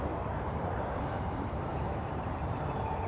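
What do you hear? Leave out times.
A model autogyro flying overhead, its small motor whining steadily, the pitch rising and falling as it passes.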